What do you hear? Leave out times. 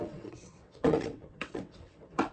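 Irregular sharp knocks, about seven, with scraping between them, as dry flour mix is emptied into a stainless steel stand-mixer bowl and a plastic bowl and wooden spoon are tapped against it.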